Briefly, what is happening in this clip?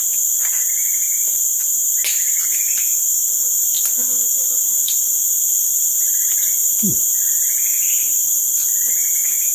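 Steady high-pitched drone of forest insects.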